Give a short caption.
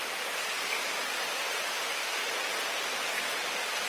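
Steady, even hiss of water, rain or running water in the surroundings, with nothing else standing out.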